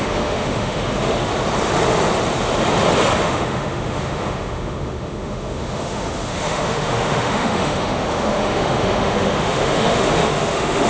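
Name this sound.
wind and waves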